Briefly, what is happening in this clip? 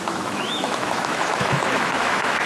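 Audience applauding.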